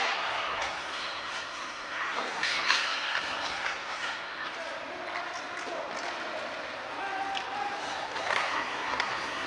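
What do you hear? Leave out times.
Live sound of an ice hockey game in an indoor rink. Repeated sharp clacks and thuds come from sticks, puck and boards, mixed with players' voices calling out in short shouts.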